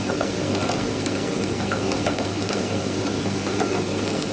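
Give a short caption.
Copper-wire homopolar motor spinning on a battery and magnets: the wire's ends scrape and click faintly and irregularly against the magnets, with a few louder scrapes about a third and half-way through.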